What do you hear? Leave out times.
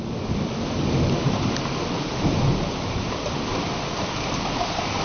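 Thunderstorm.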